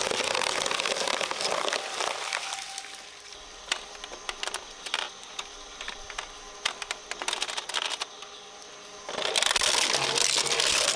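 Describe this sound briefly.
Twin-shaft shredder's steel cutters cracking and crunching hard plastic toys.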